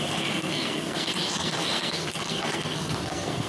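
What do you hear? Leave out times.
Stiff printed cardboard puzzle pieces being handled and pressed into their slots: scattered small clicks and scrapes of card throughout, over faint high chirping and a low steady hum.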